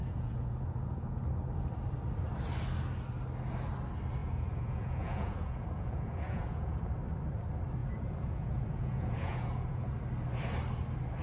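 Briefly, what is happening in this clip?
Car cabin noise while driving: steady engine hum and tyre rumble on the road.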